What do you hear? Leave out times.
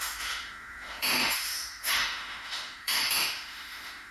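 Metal parts clinking and clanking against each other, about half a dozen sharp knocks with a short ring at irregular intervals, as a metal assembly is being taken apart.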